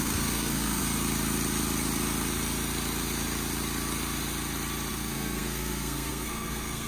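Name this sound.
sawmill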